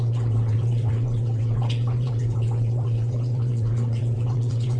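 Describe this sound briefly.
A steady low hum that does not change, with a few faint ticks and rustles over it.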